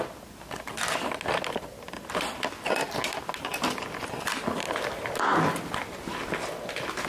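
Footsteps crunching and scraping over fallen plaster and debris on a floor: irregular sharp cracks, the loudest about five and a half seconds in.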